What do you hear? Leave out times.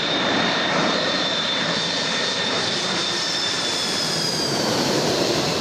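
The two General Electric CF6-50 turbofans of an Airbus A300B4 freighter on final approach, growing steadily louder as it comes in low. A high whine rises slightly in pitch.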